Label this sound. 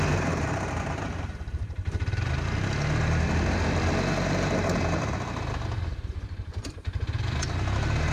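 vehicle engine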